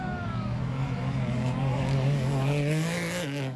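Desert trophy truck's engine running hard as it approaches, its pitch climbing steadily, then dropping as it passes by near the end, with a rush of noise as it goes past.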